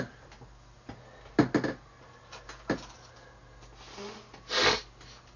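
Handling noise on a handheld camcorder: a few sharp clicks, two of them close together about one and a half seconds in. About four and a half seconds in comes a short hissing rush, the loudest sound, all over a low steady hum.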